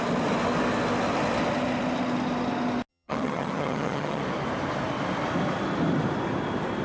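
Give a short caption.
Heavy diesel trucks driving slowly past, engines running steadily.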